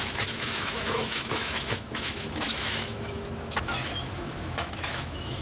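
Plates and utensils clinking and knocking in a busy snack-stand kitchen, with a loud hiss that drops away about two seconds in.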